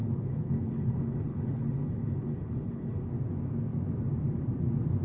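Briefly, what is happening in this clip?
Steady low rumble of a car's engine and tyres, heard from inside the cabin while driving.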